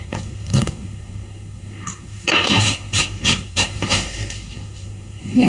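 Kitchen handling noises: a couple of light knocks, then a quick run of about half a dozen sharp clicks and scrapes about two seconds in, and a dull knock near the end.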